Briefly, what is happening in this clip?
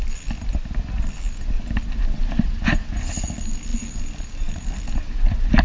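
Wind rumbling on the microphone, with scattered clicks and knocks from a Shimano Sahara 500 spinning reel being cranked on a light rod during a lure retrieve.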